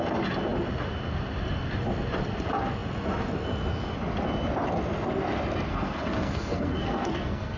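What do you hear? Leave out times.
Volvo EC210B LC tracked excavator's diesel engine working under load while its bucket digs and loads broken rock.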